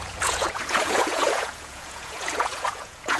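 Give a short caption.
Water lapping and sloshing in uneven surges.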